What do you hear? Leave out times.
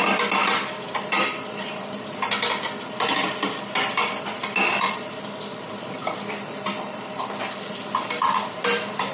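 Water running from a sink tap while a flexible 3D-printer build plate is scrubbed under it, with frequent knocks and clatter as the plate bumps the sink and faucet.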